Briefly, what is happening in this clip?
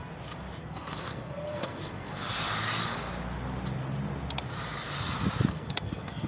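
Metal straightedge scraped across a bed of sand in repeated strokes, screeding it level for paving blocks, with two sharp metallic clinks.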